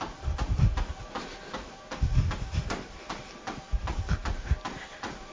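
A runner's feet striking a treadmill belt at a running pace: a soft, steady rhythm of thuds.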